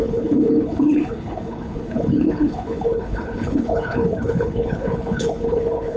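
Inside a truck cab at highway speed: steady engine and road noise with a steady mid-pitched whine, and a few faint clicks and rattles.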